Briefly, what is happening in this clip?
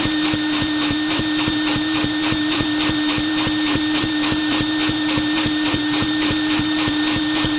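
LEGO vacuum engine with angled poppet valves running steadily on suction from a vacuum hose, its pistons and valves clattering in a fast, even beat over the vacuum's steady whine.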